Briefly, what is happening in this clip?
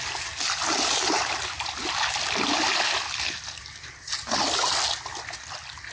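Irrigation water splashing and sloshing in an earthen field channel while a hoe scrapes and slaps wet mud, banking up the channel to shut off a filled wheat plot and send the water on to the next.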